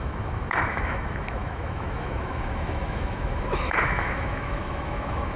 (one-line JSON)
{"title": "pedestrian bridge echoes, Vienna", "date": "2011-08-12 10:24:00", "description": "echoes from under the pedestrian bridge", "latitude": "48.22", "longitude": "16.42", "altitude": "160", "timezone": "Europe/Vienna"}